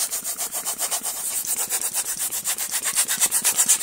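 Hand air pump worked in quick, even strokes, puffing air to blow dust out of a desktop computer's case: a faint rhythmic hiss of short puffs, several a second.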